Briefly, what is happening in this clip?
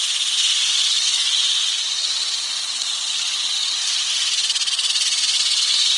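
DeWalt orbital sander with a 50-grit diamond polishing pad wet-sanding a concrete countertop, a steady high whirring hiss.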